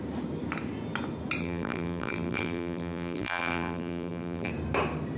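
Metal spoon clinking and scraping against glass bowls as flour is scraped out of one glass bowl into another: a string of light irregular clicks, the loudest about two-thirds of the way through.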